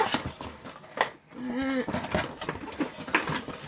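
Cardboard box and its packaging being pried and pulled open by hand: a run of scraping, rustling and tapping. Halfway through there is a short pitched sound lasting under half a second.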